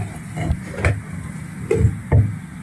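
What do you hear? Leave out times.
Handfuls of thick, wet rice dough scooped out of a steel pot and dropped into a metal kadai: a series of soft, irregular thuds with a little scraping, about eight in all.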